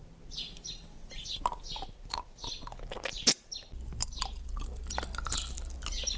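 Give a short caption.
Close-miked wet mouth sounds of licking, sucking and biting a chocolate donut-shaped lollipop: a dense run of sharp clicks, smacks and crunches.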